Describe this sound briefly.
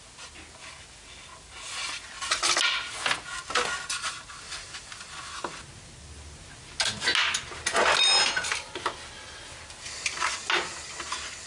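Workbench handling sounds: scattered clicks, knocks and clatters of hand tools and pieces being picked up and set down, louder in the first part. There are short stretches of scraping and rubbing.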